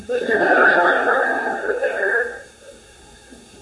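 Theatre audience laughing together in one burst of about two seconds that starts just after the beginning and fades out.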